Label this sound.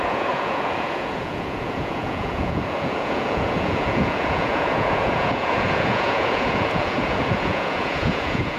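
freight train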